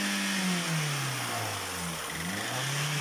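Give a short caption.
Rebuilt 1.8 Ford Rocam four-cylinder petrol engine in a Ford Ikon, revved over and over.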